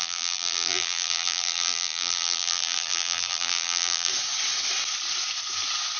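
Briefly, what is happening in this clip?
Pieces of katla fish, rubbed with salt and turmeric, sizzling loudly as they fry in hot oil in a wok, with short knocks and scrapes of a metal spatula turning them.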